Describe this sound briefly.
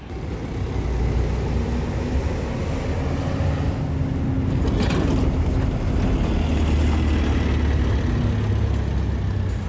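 Single-deck bus driving past close by in street traffic.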